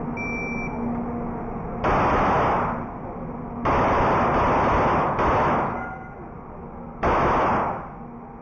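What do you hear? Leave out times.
CZ 75 Shadow pistol firing strings of shots during an IPSC stage on an indoor range; each report overloads the camera's audio and rings on in the hall's echo.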